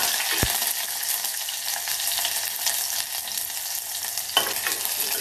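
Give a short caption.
Mustard seeds, dried red chillies, curry leaves and whole small onions sizzling in hot oil in a stainless steel pan: the tempering stage of the dish.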